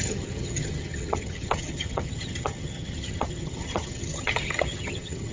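A series of sharp, short clicks or knocks, about seven at irregular intervals over three seconds, over a faint steady high-pitched hiss.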